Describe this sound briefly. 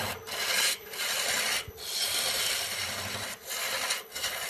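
Wood being worked by hand with an abrasive tool: rough rubbing strokes against the wood.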